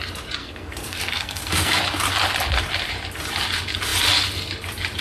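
Plastic vacuum-sealer bag crinkling and rustling as a raw steak is worked into it by gloved hands, with one dull knock a little under three seconds in.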